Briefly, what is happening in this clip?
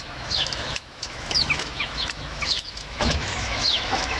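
Small songbirds chirping over and over in short high calls, over a steady low rumble, with wing flutters as birds come and go at a balcony seed feeder.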